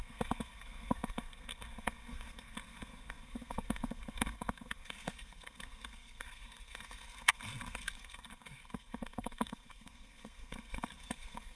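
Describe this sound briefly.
Mountain bike rattling and clattering over rough, bumpy ground at speed, with a dense run of irregular knocks and clicks from the bike over a steady low rumble.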